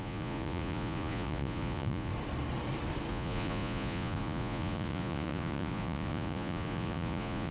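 Steady outdoor background noise, a low rumble under an even hiss, opening with a sharp click.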